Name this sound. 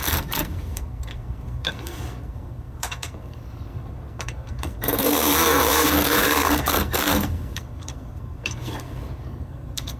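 electric ratchet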